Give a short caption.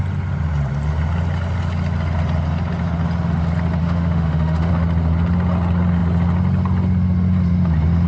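Heavy diesel engines running steadily: a Hyundai dump truck raising its bed to tip a load of soil.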